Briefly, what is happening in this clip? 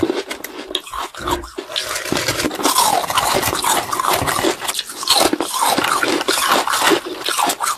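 Frosty balloon ice, a block frozen inside a balloon, being scraped and broken apart by fingers and bitten and chewed, with continual crackling crunches.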